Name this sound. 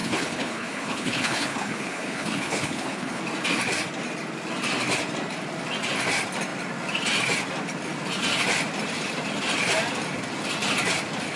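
packing machine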